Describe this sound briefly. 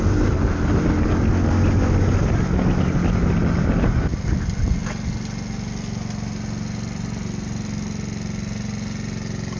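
Small 50cc Champ motorcycle engine being ridden, its pitch rising and falling with the throttle.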